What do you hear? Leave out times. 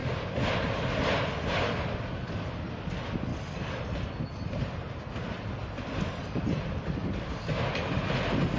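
Freight train of autorack cars rolling past at low speed: a steady rumble of steel wheels on rail with repeated irregular clacks and rattles from the cars.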